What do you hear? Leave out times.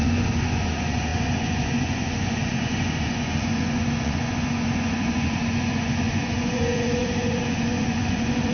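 Hyundai 350LC long-reach excavator's diesel engine running steadily while its hydraulics work the boom to lift a large pipe, with a steady whine over the engine drone.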